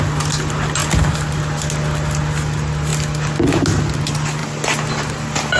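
Scattered metal clicks and knocks as a liquid-nitrogen-chilled wheel bearing race is lifted out of its bath with a metal hook and set into a Prevost bus wheel hub, the cold-shrunk race going into the hub bore. The loudest knock comes about three and a half seconds in, and a few ringing metal clinks come near the end, over a steady low hum.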